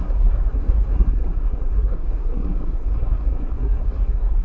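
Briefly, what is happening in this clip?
Jeep Wrangler driving on the road, heard from inside the cabin: a steady, loud low rumble of engine and road noise, with a few faint clicks.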